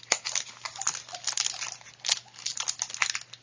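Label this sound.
booster pack wrapper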